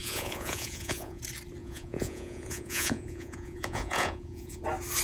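Pokémon trading cards being flipped through by hand, each card slid off the stack: several faint, short papery swishes and flicks.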